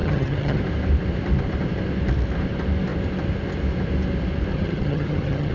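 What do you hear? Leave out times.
Cabin noise inside an Embraer 190 airliner taxiing, its two GE CF34 turbofans running at taxi power over a steady low rumble from the airframe and wheels.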